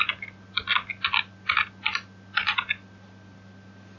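Typing on a computer keyboard: quick runs of keystrokes in small clusters for about three seconds, then stopping, over a faint steady low hum.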